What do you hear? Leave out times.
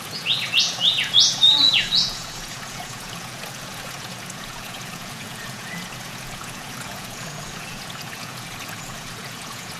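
Gentle trickle of river water along the bank under a steady soft outdoor hush.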